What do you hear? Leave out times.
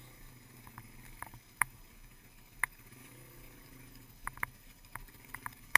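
Loose wooden planks of a footbridge knocking and clattering in irregular sharp knocks as a Beta 250RR dirt bike is walked across them. The bike's engine idles in a low steady hum underneath.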